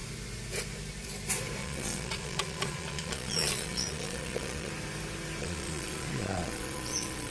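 Light clicks and creaks of a plastic bottle being handled on an iron spearhead, over a steady low hum, with a few brief high squeaks.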